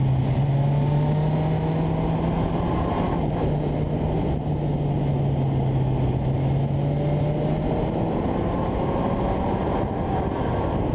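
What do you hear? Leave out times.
Motorcycle engine running at road speed.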